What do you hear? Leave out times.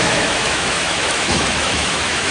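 Steady hiss of rain falling on a corrugated steel grain bin.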